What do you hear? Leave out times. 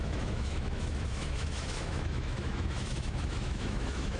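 Freight train boxcars rolling past at close range: a steady, loud low rumble of steel wheels on the rails, with light clatter from the cars.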